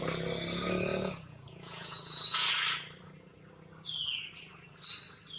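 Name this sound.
vehicle engine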